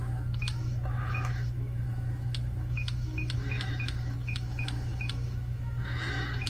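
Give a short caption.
Icom ID-52 handheld transceiver giving faint, short, high key beeps, each with a click, in an irregular string as letters of a memory-channel name are stepped through and entered. A steady low hum runs underneath.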